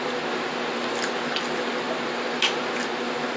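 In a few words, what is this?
aluminium foil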